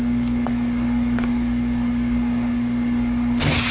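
A steady low hum tone with a few faint ticks, then a short loud burst of noise near the end.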